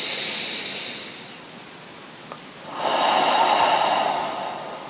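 Two faint, breathy swells of sound, one at the start and one about three seconds in, each lasting about a second and a half, with a small click between them.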